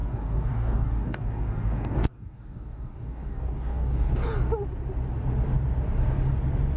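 Car cabin noise while driving with a window open: steady low engine and road rumble with wind rushing in. A sharp click a little over one and a half seconds in, after which the noise drops suddenly and then builds back up.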